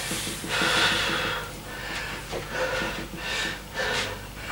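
A man breathing hard in quick, heavy breaths, about seven of them, as he catches his breath after a set of barbell curls.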